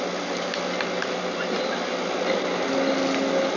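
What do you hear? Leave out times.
A steady hum under faint voices of people playing outdoors, with a few sharp knocks.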